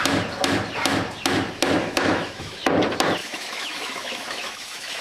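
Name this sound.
hammer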